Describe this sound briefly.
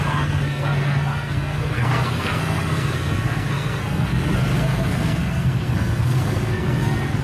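Busy street sounds.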